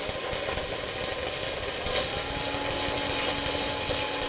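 Stick-welding arc of a 7018 electrode overloaded at about 215 amps, far past its rating, making a loud continuous crackle as the arc digs in hard.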